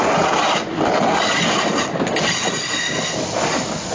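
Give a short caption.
Talgo passenger train running past on the rails.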